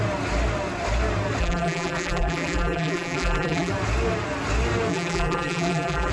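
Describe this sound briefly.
Heavy truck's diesel engine idling steadily.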